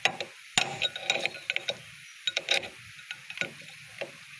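Irregular light metallic taps and clicks, the loudest just under a second in, from a chisel worked against the sprocket nut of a power tiller's rotary chain drive to tighten it, the chain and sprocket clicking with it.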